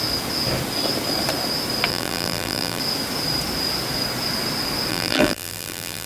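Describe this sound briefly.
A cricket trilling steadily, a continuous high pulsed chirp, over a low hum.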